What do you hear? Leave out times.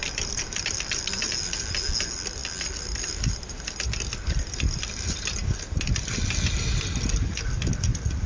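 Pflueger spinning reel being cranked to retrieve line.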